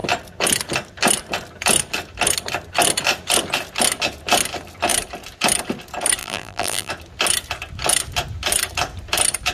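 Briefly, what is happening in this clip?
A ratchet chain load binder is being cranked back and forth.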